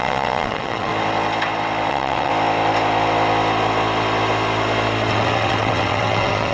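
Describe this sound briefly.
Air-conditioning condenser machinery running: a steady, loud electrical hum with rushing air noise over it.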